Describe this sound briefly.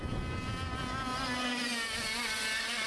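A 100 cc two-stroke racing kart engine running at speed as the kart passes.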